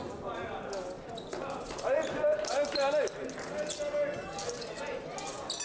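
Voices echoing in a large sports hall, with a loud held voice about two seconds in lasting a little over a second. Sharp taps and thumps of fencers' footwork on the piste are heard throughout.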